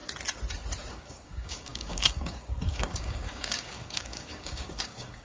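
Packaging and plastic card sleeves being handled: irregular short crinkles and ticks.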